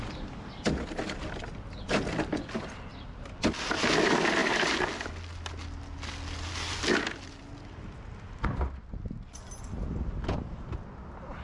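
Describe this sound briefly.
Plastic water bottles knocking into a hard plastic cooler.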